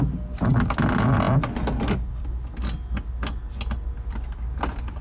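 A bunch of keys on a ring jangling as they are handled for about a second, then scattered sharp metal clicks as a key is worked at a glove box lock cylinder.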